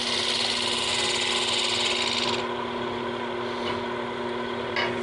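Wood lathe running with a steady hum while a carbide cutter on a boring bar takes a light finishing cut across the inside bottom of the turned vessel: a hiss of shearing wood for about two and a half seconds that then stops. A short click about four and a half seconds in.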